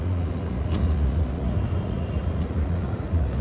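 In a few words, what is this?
handling noise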